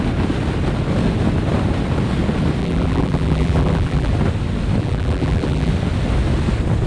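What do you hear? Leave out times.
Steady wind buffeting the microphone of a car driving along a highway, a heavy low rumble mixed with road noise.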